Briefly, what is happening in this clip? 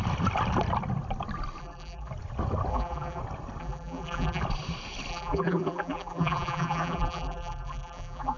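Scuba regulator breathing heard underwater through the camera housing.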